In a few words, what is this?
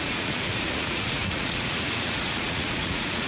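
storm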